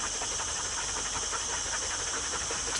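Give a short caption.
A small dog panting steadily.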